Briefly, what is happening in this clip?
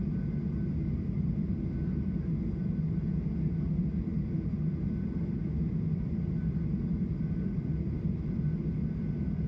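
Cabin noise inside a taxiing Boeing 737-700: a steady low rumble from its CFM56-7B engines at taxi power.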